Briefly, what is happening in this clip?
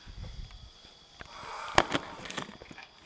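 Rustling and bumping from a handheld camera being moved about.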